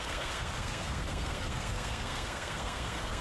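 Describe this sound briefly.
Shallow river running over a gravel bed: a steady rush of flowing water.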